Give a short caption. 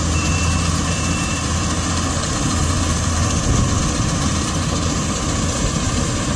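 Yanmar AW70GV combine harvester's diesel engine and threshing machinery running steadily under load while harvesting rice, a constant low drone that fades slightly as the machine moves away.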